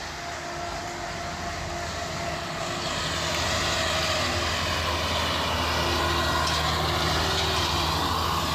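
Kubota DC-70 tracked combine harvester's diesel engine running steadily as the machine drives down a bank onto a barge ramp, growing louder as it comes closer.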